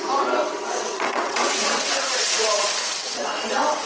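People talking indistinctly, with a few sharp clicks a little over a second in.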